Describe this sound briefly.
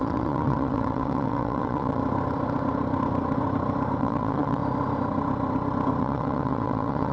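Motorcycle engine running steadily under way, with road and air noise.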